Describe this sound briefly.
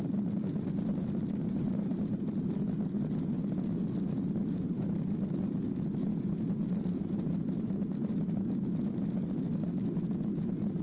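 Steady airliner cabin noise, the drone of engines and airflow heard from inside the passenger cabin, unchanging throughout.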